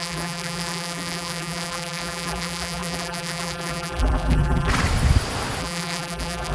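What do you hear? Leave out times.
Steady high-pitched trilling of crickets in a summer field chorus.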